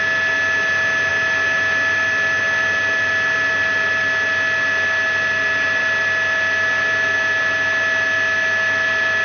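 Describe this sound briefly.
Helicopter turbine engine whine over a steady hiss, with several fixed high pitches that hold unchanged throughout.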